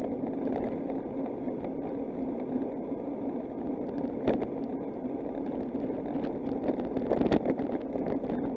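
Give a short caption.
Steady rumble of road and wind noise while riding a bicycle, with scattered clicks and knocks.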